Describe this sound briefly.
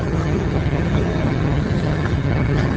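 Outdoor ambience.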